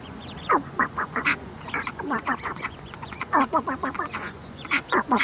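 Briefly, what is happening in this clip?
Ducks quacking in bursts of quick, harsh quacks, several runs of rapid calls with short pauses between them.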